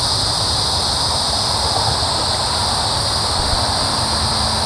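Steady, unbroken insect chorus in the woods, a continuous high drone at an even level, with a low rumble underneath.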